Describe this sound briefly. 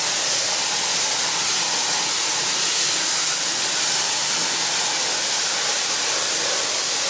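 Pressure-washer wand blasting water against a combine harvester: a steady, loud hiss of spray that does not let up.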